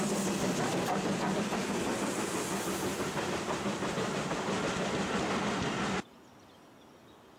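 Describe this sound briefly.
Steam locomotive No. 43106, an LMS Ivatt Class 4MT 2-6-0, working a passenger train past at speed, its exhaust beating in a quick, even rhythm with the rumble of the coaches.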